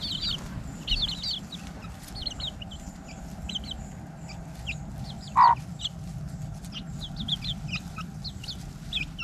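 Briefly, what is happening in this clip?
A domestic hen and her half-grown chicks foraging.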